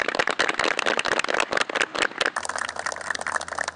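A group of people applauding, a dense, steady run of hand claps. About two and a half seconds in, a low steady hum joins under the clapping.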